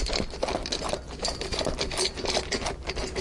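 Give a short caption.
Camel chewing close to the microphone: a dense, irregular run of crunching clicks and crackles as its jaws grind.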